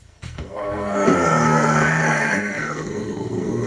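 A long, low, pitched vocal growl held for about four seconds, starting about half a second in: a demonic voice of the kind used for a possessed character.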